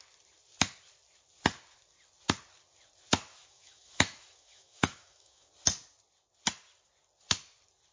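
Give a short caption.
Axe chopping into the base of a green poplar trunk.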